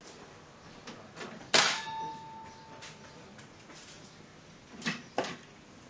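Hyundai HAT12 air circuit breaker tripping open under a long-time-delay test, a loud metallic clack with a brief ringing tone about one and a half seconds in. Two lighter knocks follow near the end.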